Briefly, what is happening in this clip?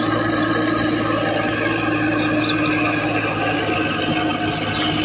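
John Deere 5055 tractor's diesel engine running steadily with an even drone as it works a flooded rice paddy. A few faint high chirps sound over it.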